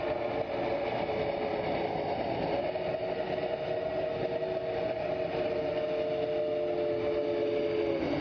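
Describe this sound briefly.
Reading & Northern 425, a 4-6-2 steam locomotive, passing close by with a loud rushing noise after its whistle cuts off. After a cut, the same locomotive's steam whistle blows a long chord of several tones as it approaches.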